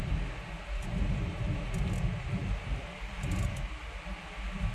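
Low, uneven rumble of a car on the move.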